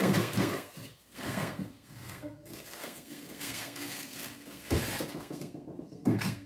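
Frozen food packages being shifted around in a fridge's freezer compartment: plastic bags rustling and frozen items knocking against each other and the shelves, in several separate bursts.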